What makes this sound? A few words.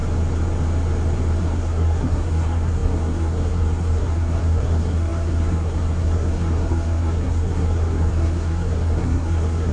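truck engine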